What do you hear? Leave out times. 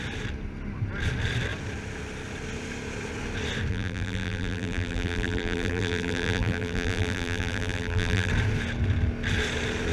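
Can-Am Outlander 1000 XT-P ATV's V-twin engine running under way.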